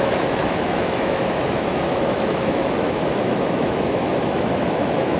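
Steady rushing roar of water pouring over a big weir on the River Thames, running loud with the river up after rain.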